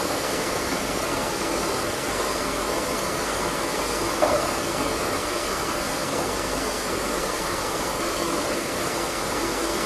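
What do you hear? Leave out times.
Loud steady rushing noise of a machine blowing air.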